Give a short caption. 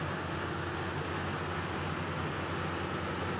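Maxxi Bimo Xtreme 2.0 L rice combine harvester running steadily while cutting and threshing rice.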